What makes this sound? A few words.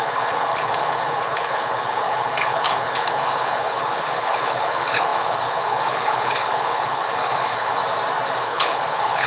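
metal lathe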